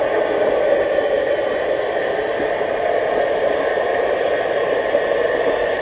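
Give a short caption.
Steady underwater hiss picked up by a GoPro in its waterproof housing.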